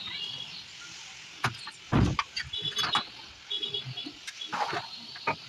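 Scattered clicks and knocks of door lock hardware and tools being handled during installation, the loudest a single deep knock about one and a half seconds in. Short high chirps sound twice in the background, about two and a half and three and a half seconds in.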